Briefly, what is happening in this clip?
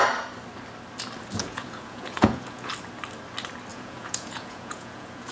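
A person chewing and biting crispy naan bread topped with tomato and sauce, close up: scattered short crunches and wet mouth clicks at irregular intervals, a handful louder than the rest.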